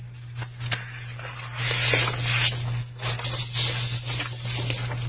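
Soft rustling twice, with a few small clicks, over a steady low hum: handling noise at a desk while the minister looks down at something.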